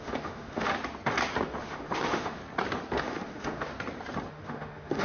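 Brown paper bag crinkling and rustling as hands break up clumps of powdered-sugar-coated cereal inside it, in irregular crackles. Near the end the folded bag is shaken, a louder, denser rustle of the cereal pieces tumbling in the sugar.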